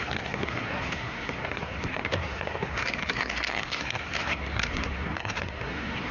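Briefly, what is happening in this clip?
Canvas tote bag being handled, the fabric and its contents rustling and crinkling in irregular bursts with scattered clicks.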